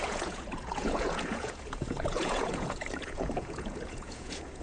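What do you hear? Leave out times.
Water and handling noises from a fishing kayak.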